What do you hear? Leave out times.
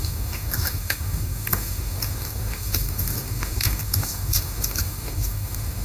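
Southern red-billed hornbills pecking at seed on a tree stump: scattered sharp taps and crunches of their bills striking the wood and grain, a dozen or so at irregular intervals over a faint background.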